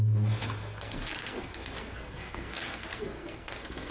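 Indoor room ambience: a loud, low, steady hum lasting under a second at the start, then quiet room noise with a few faint knocks.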